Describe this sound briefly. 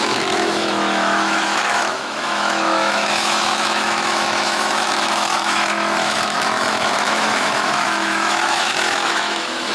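Ford BA Falcon ute doing a burnout: the engine is held at high revs against spinning rear tyres, with loud tyre noise.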